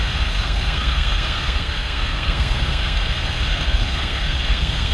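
Steady wind rush on a helmet-mounted microphone over the low, even rumble of a BMW R18's 1800 cc boxer twin at a steady cruise.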